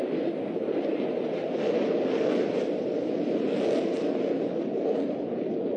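Jet noise from a JF-17 Thunder fighter's single RD-93 turbofan as it flies its display, a continuous rough roar with a crackling edge that swells in the middle and eases toward the end.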